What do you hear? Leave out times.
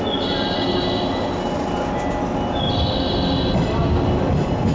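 A JR West 103 series electric train starts away from the platform and passes close by, gathering speed.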